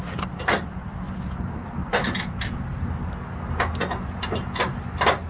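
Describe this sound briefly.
Webbing strap and metal hardware at a flatbed trailer's strap winch being handled, clinking and rattling in short irregular clicks.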